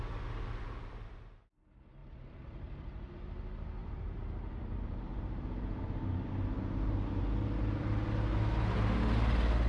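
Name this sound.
truck engine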